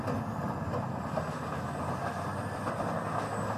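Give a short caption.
Morbark 4600XL horizontal grinder with its Caterpillar C27 V12 diesel running steadily under load while it grinds wood. A low engine drone sits under a dense crunching, rumbling grind, with a few short knocks as pieces pass through.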